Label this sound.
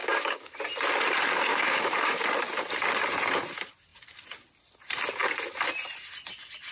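bamboo poles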